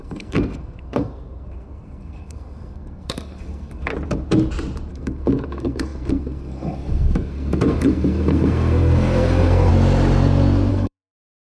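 Renault Megane door being handled: a scattered series of sharp clicks and knocks from the door and its mechanism, then a steady motor-like whir for about the last three seconds before the sound cuts off suddenly.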